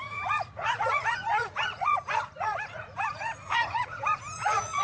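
A sled dog team barking and yelping together, many short high calls overlapping without a break. This is the excited clamour of dogs held at the start line, eager to run.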